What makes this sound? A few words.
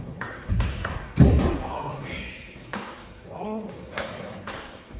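table tennis ball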